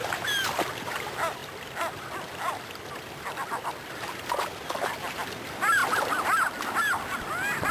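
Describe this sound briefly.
Gulls calling over a rushing river: a few scattered calls.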